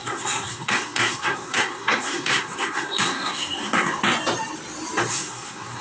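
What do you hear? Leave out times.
Chalk writing on a blackboard.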